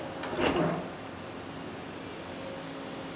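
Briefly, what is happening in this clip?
Heavy diesel machinery running steadily.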